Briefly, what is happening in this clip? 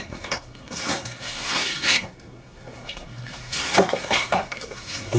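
Shrine objects being smashed and flung about: an irregular run of sharp knocks, clinks and crashes of metal and breakable items hitting each other and the floor.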